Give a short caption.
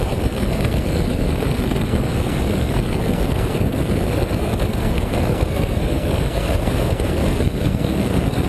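Steady wind noise from airflow over a hang glider's wing-mounted camera microphone in flight: an even, low rush with no breaks.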